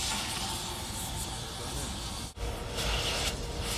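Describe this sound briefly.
Oxy-fuel cutting torch running with a steady hiss as it cuts through structural steel.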